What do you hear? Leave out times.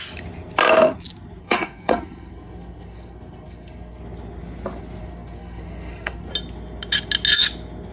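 Hardened steel ring-making dies and tools clinking and knocking as they are handled and set down on a wooden bench, and a copper coin ring being tried on a steel ring-sizing mandrel. Scattered sharp metallic clinks.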